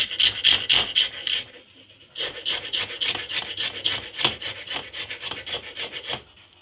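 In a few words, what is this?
file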